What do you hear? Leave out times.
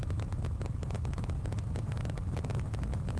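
Steady rush of wind over the microphone of a wing-mounted camera on a tandem hang glider in flight: a loud, even, low rumble with fine flutter through it.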